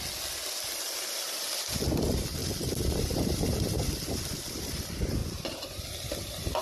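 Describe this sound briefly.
Food frying in a non-stick pan, a wooden spoon stirring and scraping against it over a steady sizzle.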